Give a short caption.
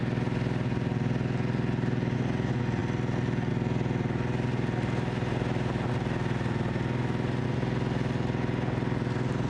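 Snowmobile engine running at a steady speed over snow and ice.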